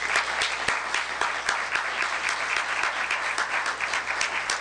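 Audience applauding, a dense, even clapping that starts right away and cuts off suddenly just before the end.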